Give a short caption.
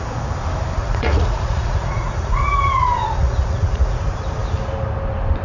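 A steady low rumble.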